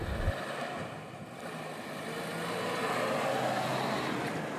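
Moskvich 411 four-wheel-drive wagon driving past, its four-cylinder engine and tyres heard from outside, swelling to loudest about three to four seconds in. A low in-cab rumble cuts off about half a second in.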